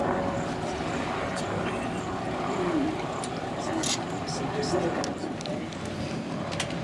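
A boat's motor running steadily under soft, indistinct voices of passengers. A brief high beep sounds at the very start.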